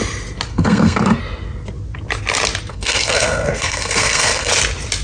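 Paper utensil sleeve crinkling and rustling as it is handled and torn open, after a brief low murmur of voice near the start.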